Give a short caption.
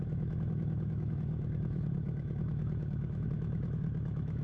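Boat's outboard motor running steadily at slow trolling speed, a loud, even low hum.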